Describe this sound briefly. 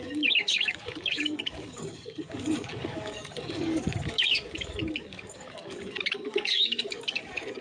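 A flock of budgerigars chirping and chattering.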